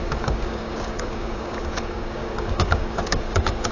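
Typing on a computer keyboard: a scatter of faint, irregular keystroke clicks.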